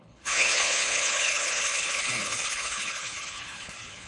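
Crown electric chainsaw switched on and running free, not cutting. Its motor and chain noise starts suddenly about half a second in, then slowly dies away.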